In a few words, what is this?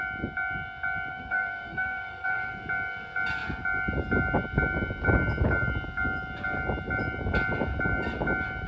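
crossing bell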